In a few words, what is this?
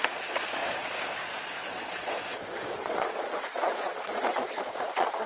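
footsteps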